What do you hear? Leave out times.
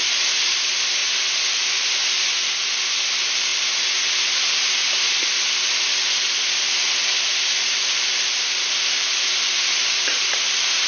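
Ground beef and Italian sausage with onion and bell pepper sizzling steadily as they brown in a skillet.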